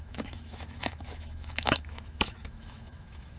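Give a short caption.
Paper rustling and a few small crackles and ticks as a thin die-cut paper word is popped out of its sheet and handled.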